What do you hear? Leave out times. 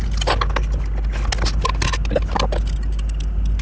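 Irregular small metal clicks and clinks as a Jetboil stove's burner and metal pot support are handled and fitted onto a gas canister, over a steady low hum.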